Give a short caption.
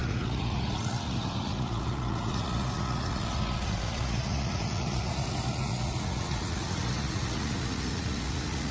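Diesel engines of two Farmtrac tractors running hard under load, one towing the other and its loaded trolley with a rope.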